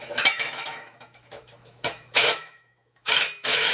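Metal clinks and clatter of bolts and the vending machine's metal base against the stand's top plate as the two are fastened together, with two sharp hits. Near the end comes the loudest sound, a noisy burst of under a second, from a handheld driver running on the hardware.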